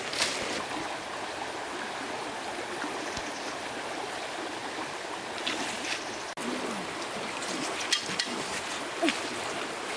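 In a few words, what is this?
stream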